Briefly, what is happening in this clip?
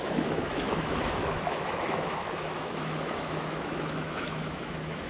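Sea waves washing against the rocks of a jetty, with wind on the microphone.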